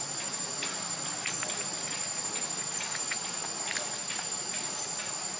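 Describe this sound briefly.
Steady high-pitched drone of a forest insect chorus.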